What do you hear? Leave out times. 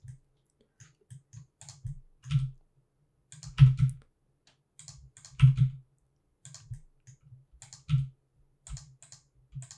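Computer keyboard keystrokes and mouse clicks, irregular and scattered, with short pauses between bursts. A few taps are louder than the rest.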